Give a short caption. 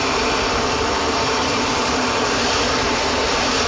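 Steady whine and rush of a transport aircraft's turbine running, with a constant high tone over the noise, heard inside the plane's cargo hold.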